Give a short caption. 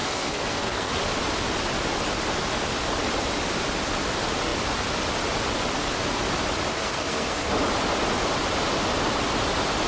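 Rolls-Royce Avon turbojet of an English Electric Lightning F.6 running at full power with the afterburner lit. The result is a steady, very loud rushing noise, heavy in the highs and thin in the bass.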